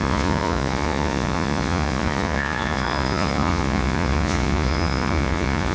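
New York City subway train rolling slowly into a station and coming almost to a stop: a steady rumble of wheels on the rails. A high whine falls in pitch as the train slows, and there are a few brief, faint squeals.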